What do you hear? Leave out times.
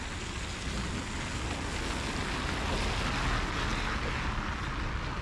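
Traffic on a wet road.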